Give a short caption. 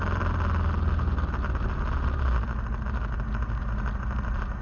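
KTM 990 SMT's V-twin engine running under way, heard from an onboard camera.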